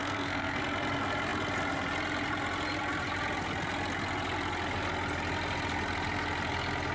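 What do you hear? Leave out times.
Vintage crawler tractor's engine running steadily under load as it drags a weighted pulling sled at a slow crawl.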